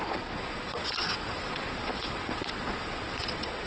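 A tired hiker's falling sigh trails off right at the start, then a few sharp, scattered clicks and taps from the hiker moving on a rocky mountain trail, over faint hiss.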